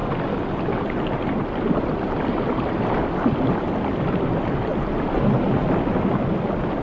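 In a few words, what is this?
ocean water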